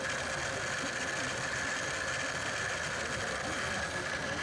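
Motorized K'Nex roller coaster running: a steady mechanical whir from its battery-powered lift motor and the plastic car travelling along the track.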